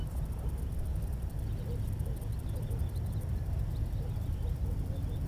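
Wind buffeting the microphone in a steady low rumble, with a few faint bird chirps.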